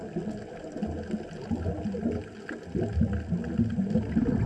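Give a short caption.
Underwater sound of a scuba diver breathing through a regulator.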